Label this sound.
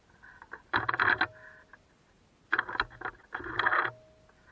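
handling noise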